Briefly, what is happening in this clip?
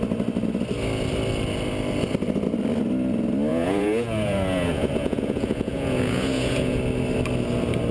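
Dirt bike engine running under load, heard on board. Its pitch rises and falls with the throttle, with a few quick swoops up and down.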